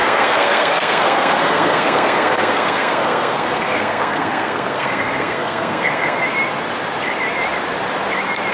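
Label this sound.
ambient noise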